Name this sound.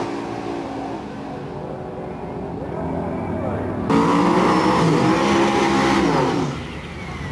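race car engine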